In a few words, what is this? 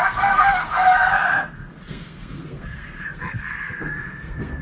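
rooster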